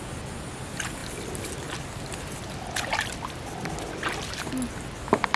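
Small splashes and trickling water at the edge of a muddy pond as something is flung into the water, with a quick run of sharp clicks near the end.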